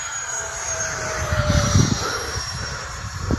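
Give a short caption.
A 10-blade alloy electric ducted fan on a 3000 kV inrunner motor whines in flight in a model MiG-15 jet.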